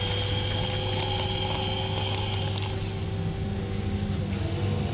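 Costa coffee vending machine running as it dispenses milk and coffee into a plastic cup: a steady mechanical hum with a few steady tones, and a high tone among them that stops about three seconds in.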